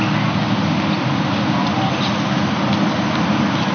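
A vehicle running steadily, heard from on board: an even low hum with a hiss over it and no change in pitch.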